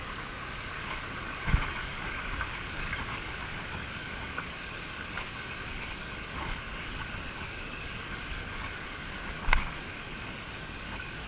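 Creek water running over a rocky streambed, a steady hiss, with a few knocks of footsteps on rock, about one and a half seconds in and louder near the end.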